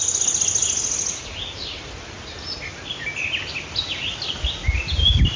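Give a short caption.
Birds chirping and calling in many short, quick notes, with high trills at times.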